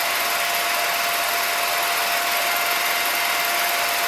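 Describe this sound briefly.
Film projector running, a steady mechanical whir with one constant hum-like tone throughout.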